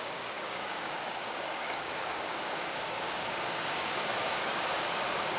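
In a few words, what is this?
floodwater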